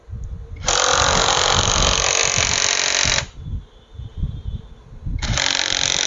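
A workshop tool runs in two loud hissing bursts, each two and a half to three seconds long, starting and stopping abruptly.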